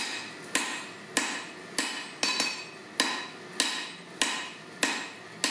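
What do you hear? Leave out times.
Hand hammer blows on red-hot steel at a blacksmith's anvil, shaping a claw hammer head from forklift-tine steel, partly struck onto handled forging tools held on the hot piece.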